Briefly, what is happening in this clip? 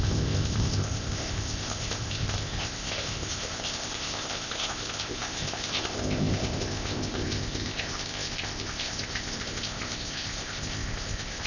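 Heavy rain pouring steadily.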